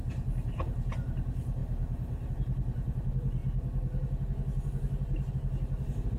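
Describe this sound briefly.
A motor vehicle's engine idling with a low, pulsing rumble.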